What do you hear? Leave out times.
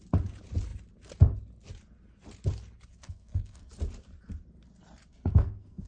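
Irregular soft thumps, scuffs and rustles of a kitten pouncing and batting at a feather wand toy on a fleece-covered surface.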